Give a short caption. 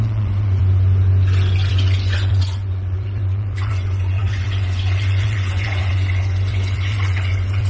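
Water running and splashing in a pond, a steady rushing hiss, over a constant low hum.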